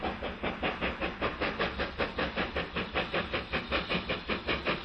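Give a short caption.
Steam locomotive working a train.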